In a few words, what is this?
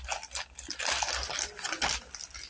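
plastic bag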